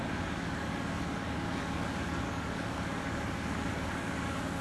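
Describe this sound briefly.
Diesel engine of heavy pile-driving equipment running steadily at a constant speed, a loud, unchanging drone with several held tones.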